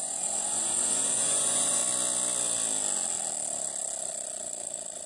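Miniature brass twin-cylinder steam engine running on low-pressure compressed air, a fast buzzing hum with a steady hiss of escaping air. About half a second in it speeds up, rising in pitch and getting louder, then slows back down over the next few seconds.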